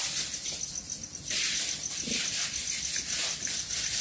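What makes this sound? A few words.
cricket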